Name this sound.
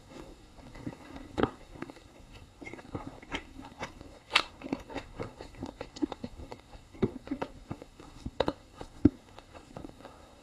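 chewing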